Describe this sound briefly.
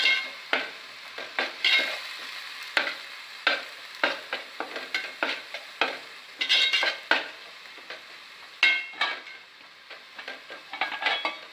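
Ground onion-and-spice masala paste with ginger-garlic paste sizzling in hot oil in a metal pot, stirred with a perforated metal ladle that scrapes the pot in quick, irregular strokes over a steady frying hiss. The paste is being sautéed until the oil separates.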